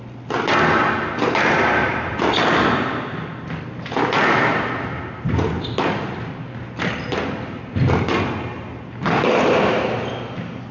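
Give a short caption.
Squash ball struck back and forth on a glass court: irregular sharp knocks of the ball off racket strings, front wall and glass walls, echoing in a large hall. Bursts of voices rise several times between the shots.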